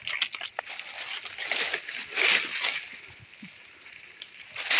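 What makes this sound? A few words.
leaves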